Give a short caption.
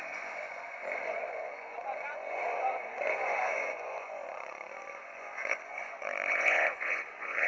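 Enduro dirt bike engines revving up and down as riders work the course, with repeated rising and falling surges.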